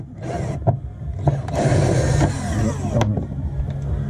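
Rustling and handling noise close to the microphone in irregular hissy bursts with a few sharp clicks, over a steady low hum.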